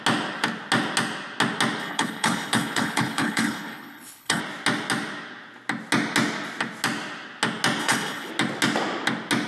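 Light, quick taps of a small blending hammer on a white tap-down punch held against a Toyota 4Runner's hood, knocking down the high spots of a dent in paintless dent repair. The taps come about three a second, each short and ringing, with two brief pauses.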